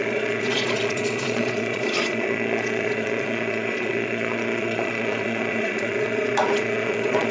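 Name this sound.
meat grinder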